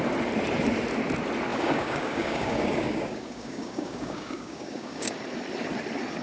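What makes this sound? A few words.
sea waves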